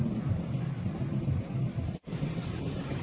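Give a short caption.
Steady rumbling outdoor noise with hiss, as picked up by a phone's microphone, with no clear voices.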